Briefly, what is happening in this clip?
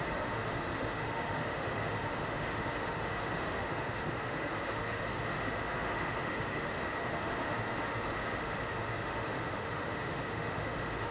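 Steady jet aircraft engine noise.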